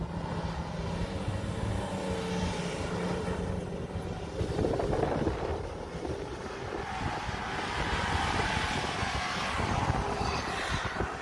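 Nissan Pathfinder R50 engine revving hard while its tyres spin and churn loose desert sand during donuts. The noise swells and fades twice as the SUV circles past.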